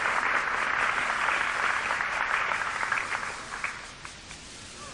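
Audience applause, an even patter that dies away over about four seconds.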